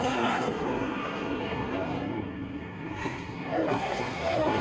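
Pagani Huayra R's naturally aspirated V12 running at speed on track. The engine note eases and quietens through the middle, then comes back strongly in the last couple of seconds with a pitch that slides down and levels off.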